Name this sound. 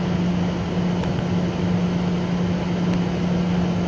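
diesel locomotive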